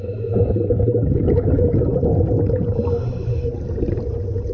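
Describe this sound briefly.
Underwater scuba sound: a diver's regulator breathing.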